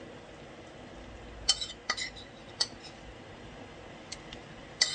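A metal utensil knocking and clinking against a pot while minced pork is stirred in broth to break it up. The clinks are scattered and sharp, each with a short ring, with several in quick succession near the end.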